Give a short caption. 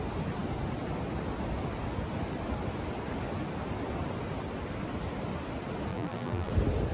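Steady rush of a waterfall and whitewater creek.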